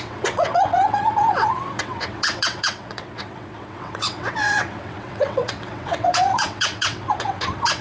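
Rose-ringed parakeet giving rapid strings of short, sharp squeaks and clicks, with a longer rising call early on and a brief held call about halfway through.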